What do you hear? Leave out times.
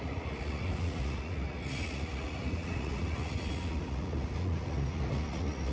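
Container freight train of Koki flatcars running past at speed: a steady heavy rumble of steel wheels on rail, with clatter from the wagons and some wheel squeal.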